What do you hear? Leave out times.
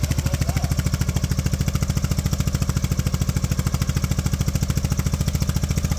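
1955 Harley-Davidson FL Panhead's 74-cubic-inch overhead-valve V-twin idling steadily, running again after sitting for about 20 years.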